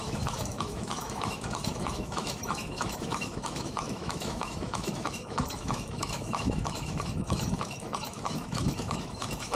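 Horse's hooves clip-clopping on a paved street as it pulls a carriage, an even beat of about four strikes a second. A steady low tone comes in near the end.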